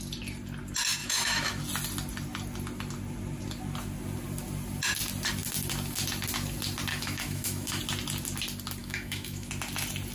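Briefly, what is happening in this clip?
Mustard seeds spluttering in hot oil in an iron kadai, with scattered sharp pops: the tempering (tadka) stage of the curry.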